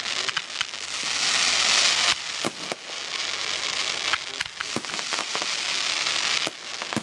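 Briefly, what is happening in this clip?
Aerial fireworks shells launching and bursting in a public display: a busy run of sharp bangs, with several long stretches of hiss from the bursting effects in between.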